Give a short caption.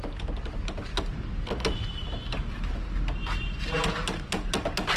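Irregular clicking and knocking of a motorcycle handlebar brake lever being pumped over and over to load hydraulic fluid into a stunt-bike handbrake, over a steady low hum.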